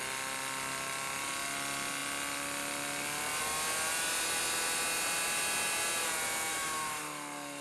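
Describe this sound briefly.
Portable fire pump's engine revving up and running at high, steady revs while it pumps water out to the hose lines.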